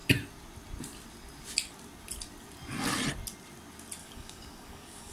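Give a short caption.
A person coughing.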